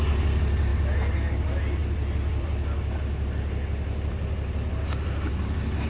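A Cummins turbo-diesel straight-six truck engine idling, a steady low drone.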